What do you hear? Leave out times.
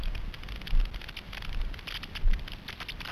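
A hiker's footsteps scuffing and crunching on sandstone slickrock, mixed with rustling and bumps from the moving GoPro, in an irregular run of soft thumps and scratchy ticks.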